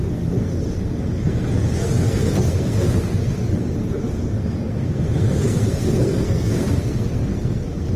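Radio-controlled Traxxas Slash short-course trucks racing on an oval track. Their motors give a whine that swells and fades as the pack passes, twice, a few seconds apart, over a steady low rumble.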